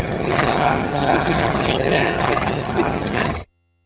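Indistinct chatter of a small group gathered around a thoroughbred racehorse, with sounds from the horse mixed in. It cuts off abruptly to silence about three and a half seconds in.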